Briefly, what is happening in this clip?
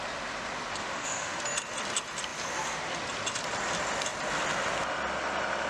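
Heavy articulated trucks driving past one after another, their diesel engines running under steady tyre and road noise.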